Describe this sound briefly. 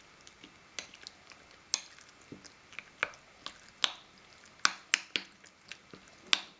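Metal spoon stirring wet minced pork and onion filling in a glass bowl.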